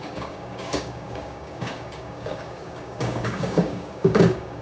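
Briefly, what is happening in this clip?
Small items being picked up and set down by hand: a run of light clicks and knocks.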